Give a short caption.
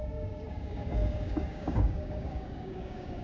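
Interior running noise of a 209 series EMU: a steady low rumble from wheels and track, with the GTO-VVVF inverter and traction motor whine in several tones gliding steadily down in pitch.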